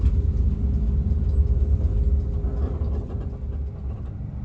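Mercedes-Benz OH 1521 bus engine running as the bus moves off, heard from inside the passenger cabin: a steady low rumble with a faint steady whine above it, easing a little near the end.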